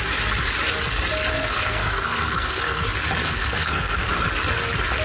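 Coconut milk boiling down in a frying pan: a steady, dense sizzle and bubbling as it reduces, the oil starting to separate out, the stage at which latik forms.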